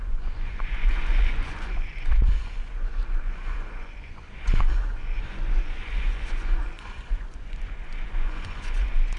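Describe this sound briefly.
Fat bike riding fast down a wet dirt trail: a steady rush of wind on the camera microphone and fat tyres rolling over wet dirt, broken by a few sharp knocks and clatters as the bike hits bumps and landings.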